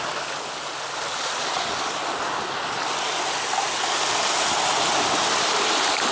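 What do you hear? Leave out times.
Sea surf washing and breaking against a rocky shoreline, a steady rushing noise.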